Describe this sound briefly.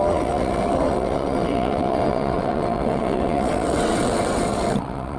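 Class 57 diesel locomotive running slowly through a station, its engine sound overlaid by a steady high squeal from the wheels.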